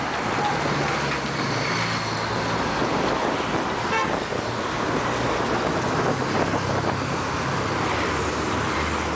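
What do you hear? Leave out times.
Race team cars driving past in a steady line, engines running and horns tooting, over continuous road and crowd noise.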